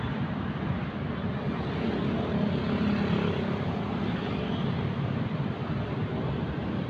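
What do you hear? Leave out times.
Steady road traffic, cars and motorcycles driving past.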